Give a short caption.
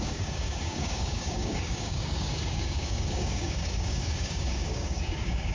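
Steady hissing of a small wood fire under a clay pot of greens simmering in coconut milk, over a steady low rumble.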